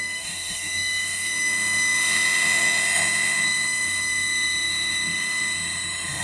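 CNC router spindle drilling holes in an aluminium plate, running with a steady high whine that grows louder about a second in and eases slightly near the end.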